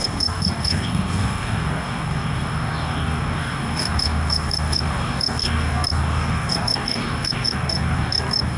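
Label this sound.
insect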